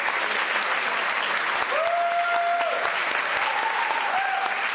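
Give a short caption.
Audience applauding after a tango performance, with voices calling out over the clapping.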